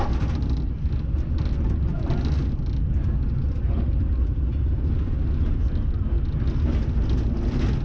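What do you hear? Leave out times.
Onboard running noise of an A1 class tram: a steady low rumble of steel wheels on the rails.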